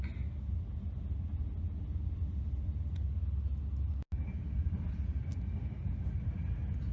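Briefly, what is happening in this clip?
Steady low rumble of a vehicle in motion, with a few faint clicks and knocks.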